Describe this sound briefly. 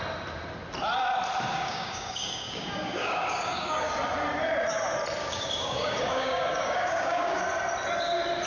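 Basketball game sounds in a large, echoing gym.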